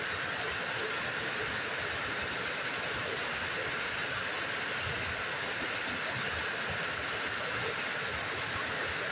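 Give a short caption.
Low, wide waterfall pouring over a rock ledge into a pool: a steady, unbroken hiss of falling water.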